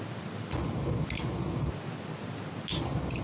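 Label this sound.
computer keyboard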